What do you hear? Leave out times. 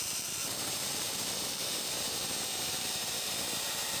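A metal tube is knocked and clicked into place in the vise of a Maktec abrasive cut-off saw.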